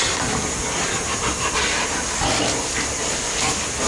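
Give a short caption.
Two Bornean sun bears play-wrestling on a concrete floor: panting breaths and scuffling.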